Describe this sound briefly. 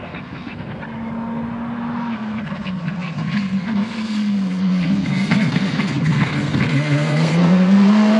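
Škoda Fabia rally car's turbocharged 1.6-litre four-cylinder engine revving hard through the gears, its pitch climbing and dropping sharply at each shift, over several passes separated by cuts. In the loudest middle passes a dense hiss of gravel and dirt spraying from the tyres rides over the engine.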